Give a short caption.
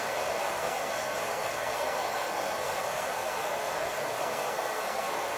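Handheld hair dryer switched on.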